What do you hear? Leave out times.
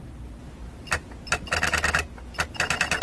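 Small plastic toy figures clicking.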